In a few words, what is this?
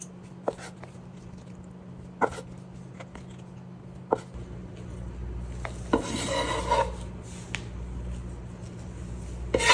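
knife chopping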